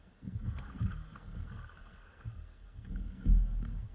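Uneven low rumble of wind on the microphone and water moving against a fishing kayak's hull, with a louder bump about three and a half seconds in.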